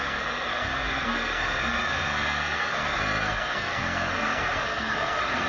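Electric heat gun blowing hot air with a steady rushing hiss, shrinking heat-shrink tubing over a soldered power-cord splice.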